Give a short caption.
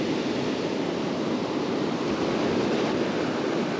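Ocean surf breaking and washing up a sandy beach.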